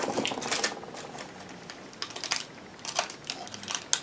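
Light, irregular clicks and rustles of small hair clips being handled and picked out of their packaging, a cluster in the first second and more in the second half.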